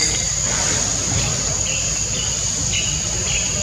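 Insects, crickets or cicadas, keep up a steady high-pitched drone over a low rumble. A few short, high chirps come in the middle.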